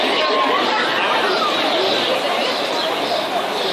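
Indistinct chatter of several people talking in the background, with no words clear.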